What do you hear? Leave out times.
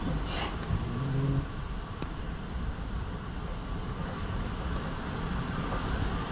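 Steady rumble and rattle of an NJ Transit Comet IV passenger coach running at speed on the rails, heard from inside the car.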